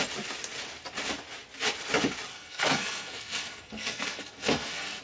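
Cardboard box being opened by hand: a string of irregular scrapes, rustles and knocks as the top flaps are worked at, the loudest just before the halfway point.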